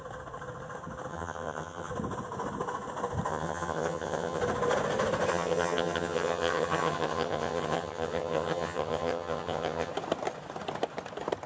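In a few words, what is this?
steam locomotive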